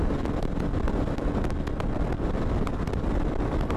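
Honda CB300R's single-cylinder engine running hard at high road speed, buried in heavy wind rush on the microphone, with irregular sharp crackles throughout.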